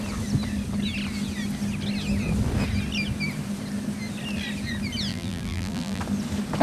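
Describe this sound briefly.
Several birds chirping, with many quick rising and falling notes, over a steady low hum.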